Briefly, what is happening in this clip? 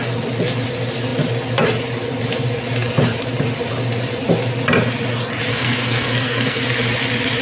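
Sliced green and red chilies and garlic sizzling in hot oil in a nonstick frying pan, with a wooden spatula tapping and scraping the pan as they are stirred.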